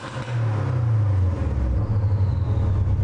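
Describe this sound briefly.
Porsche 718 Cayman GTS's turbocharged 2.5-litre flat-four breathing through an aftermarket sport catalytic downpipe and X-pipe.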